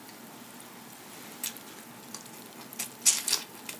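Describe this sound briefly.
Close-miked wet mouth sounds of eating snow crab meat.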